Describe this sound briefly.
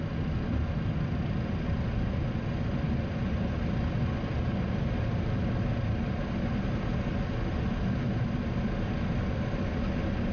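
Steady flight-deck noise of a Boeing 737-800 taxiing on a wet runway with its CFM56-7B engines at idle: a constant low rumble and hum with an even hiss above it.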